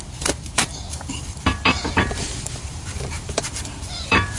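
A handful of short, scattered clicks and taps from metal tools and brake hardware being handled at a brake caliper bracket, with faint rubbing of a cloth rag wiping the bracket.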